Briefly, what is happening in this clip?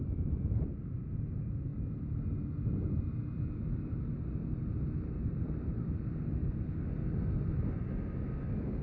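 Mondial 50 Revival's small 50 cc engine running steadily at riding speed, mixed with loud wind buffeting on the microphone.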